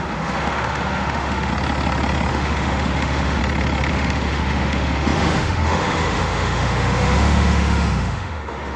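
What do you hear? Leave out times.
Detroit Diesel Series 60 12.7-litre DDEC IV inline-six diesel engine on a run stand, just cold-started and running.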